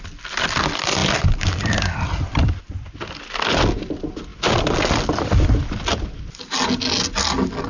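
Old weathered slab boards being pried and torn off a wooden shed wall by hand: an irregular string of wood cracking, splintering and scraping, with sharp knocks among them.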